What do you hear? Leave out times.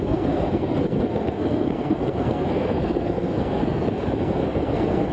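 Steady, muffled rush of wind and road noise from a BMW cruising at highway speed, picked up by a camera mounted outside the car over its bonnet.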